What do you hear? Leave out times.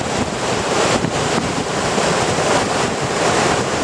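Surf washing up a sandy beach, a steady rush of breaking waves that swells and eases, with wind buffeting the microphone.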